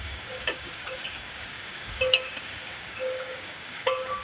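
A few light clinks of a metal spatula against a steel pot as boiled parwal (pointed gourd) are turned in sugar syrup.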